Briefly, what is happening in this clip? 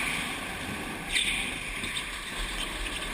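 Go-kart driving laps at speed, its motor and the rush of air heard through a helmet-mounted camera.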